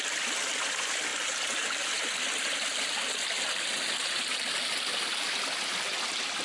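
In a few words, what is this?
stream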